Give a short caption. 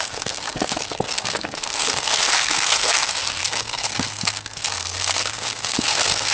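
Knife cutting dragon fruit held in a loose plastic glove, with the glove crinkling and pieces dropping into a steel bowl: a steady crinkly hiss broken by many small clicks and taps.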